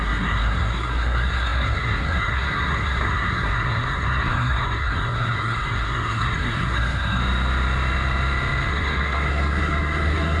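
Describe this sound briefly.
Motorcycle engine running on the move, its pitch rising and falling as it speeds up and slows, over a steady rush of wind noise.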